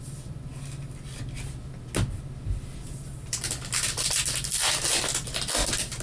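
Foil wrapper of a trading-card pack crinkling and tearing open in the hands: a quick flurry of rips and rustles in the second half, after a single click about two seconds in.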